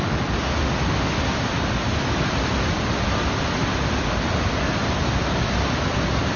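A loud, steady rushing noise that begins and ends abruptly.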